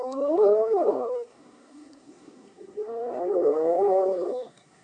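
Spotted hyenas calling: two long drawn-out calls, each rising in pitch, the first falling away at its end after about a second and a half, the second starting about three seconds in and lasting nearly two seconds.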